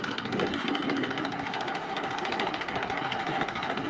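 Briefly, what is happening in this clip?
Single-cylinder diesel engine of a two-wheel power tiller running steadily with a knocking beat while it pulls a loaded trailer through deep mud.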